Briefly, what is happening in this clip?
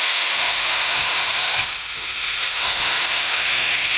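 Angle grinder cutting into a steel seat-mounting bolt: a loud, steady, hissing grind with a thin high whine on top.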